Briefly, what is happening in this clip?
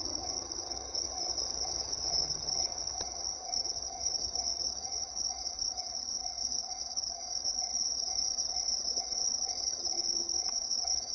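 A dense chorus of night insects such as crickets, a steady high-pitched trill, with a fainter, lower steady tone underneath.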